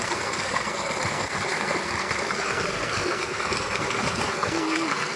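Water gushing steadily from a large PVC pipe outlet and splashing into a concrete water tank.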